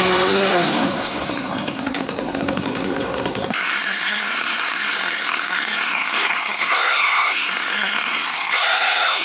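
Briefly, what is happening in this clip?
Chainsaw revving up to full throttle for three long cuts into a fallen tree trunk, dropping back to a lower speed between them.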